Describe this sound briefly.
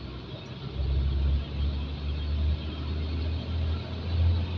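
Hino truck's diesel engine and drivetrain heard from inside the cab while driving.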